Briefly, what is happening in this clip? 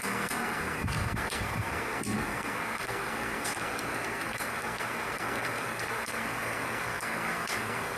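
Scattered light clicks and ticks of a screwdriver working a screw in an electric drill's chuck and gear head, with a few dull thumps of parts being handled.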